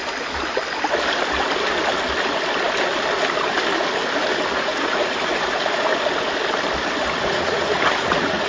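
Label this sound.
stream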